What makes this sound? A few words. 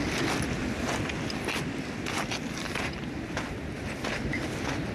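footsteps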